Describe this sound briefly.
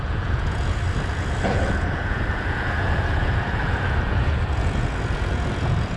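Wind buffeting the microphone of a camera on a moving bicycle: a steady low rumble, with a few brief clicks scattered through.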